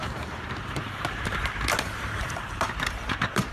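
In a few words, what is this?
skateboard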